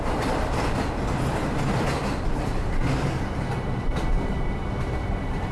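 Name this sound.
train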